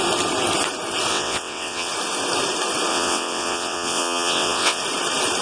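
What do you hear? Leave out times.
Raw ground-beef patties sizzling in hot oil in a non-stick frying pan. The sizzle starts as the first patty goes in and runs steadily while more are laid in, with a few sharp clicks.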